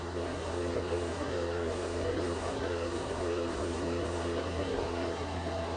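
Gravity-feed airbrush at about 15 PSI hissing as it mists chrome metal paint in light passes, the spray switching on and off several times. A spray-booth extractor fan on low hums steadily underneath.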